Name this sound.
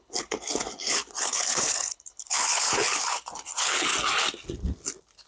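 tissue paper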